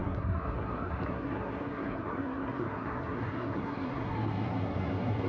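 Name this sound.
train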